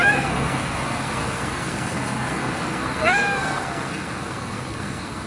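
A brown tabby cat meowing twice: a short meow right at the start and a longer one, rising then falling, a little over three seconds later.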